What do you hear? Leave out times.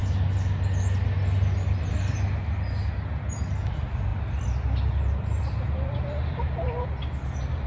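Backyard hens foraging, giving occasional soft clucks, with scattered brief high chirps and a steady low rumble underneath.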